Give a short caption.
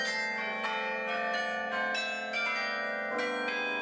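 The Bruges Belfry carillon heard close up, playing a tune: many tuned bronze bells struck in quick succession, each note ringing on and overlapping the next.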